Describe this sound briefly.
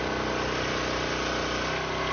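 The small gasoline engine of a hydraulic log splitter runs steadily, driving the splitter's hydraulic pump, with slight shifts in its note as the ram works.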